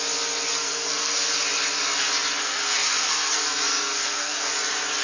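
DJI Mavic 3 quadcopter hovering, its propellers making a steady buzzing whine.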